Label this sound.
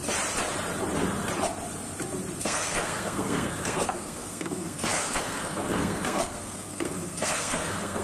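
blow moulding machine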